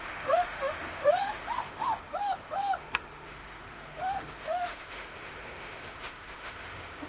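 Puppies yipping: a quick run of short, rising-and-falling yips in the first three seconds, then two more about four and a half seconds in. There is one sharp click just after three seconds.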